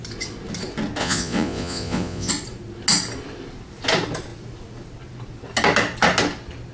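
Knife and fork clinking and tapping faintly against a small bowl as food is cut and eaten, in a dozen or so scattered light clicks, with a short cluster of them near the end.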